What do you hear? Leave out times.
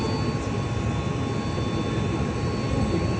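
DMG Mori mill-turn CNC machine running, the workpiece spinning in the chuck against the tool: a steady machining noise with several steady high whining tones from the spindle and drives.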